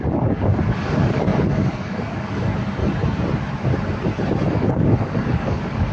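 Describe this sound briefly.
Car driving, heard from inside the cabin.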